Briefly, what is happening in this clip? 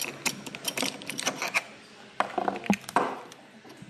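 Metal engine parts clinking and clanking as a motorcycle clutch assembly is worked off its shaft and set down on a workbench. There is a run of sharp metallic knocks and clinks.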